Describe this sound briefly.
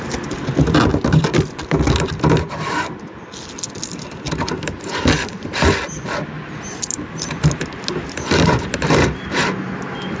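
Irregular clattering knocks and scraping of a fiberglass inspection camera rod being handled and pushed through a plastic dryer vent hood, played at double speed.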